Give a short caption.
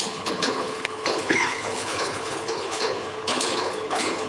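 Otis passenger lift's sliding doors closing after a floor button is pressed.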